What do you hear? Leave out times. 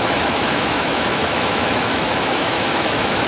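Small waterfall pouring over a rock ledge into a pool, a steady rush of falling water without a break.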